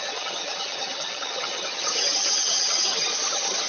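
Steel knife blade drawn across a running belt grinder's abrasive belt: a high, loud hiss of grinding that starts about halfway in and lasts nearly two seconds. It is a sharpening pass raising a burr along the edge.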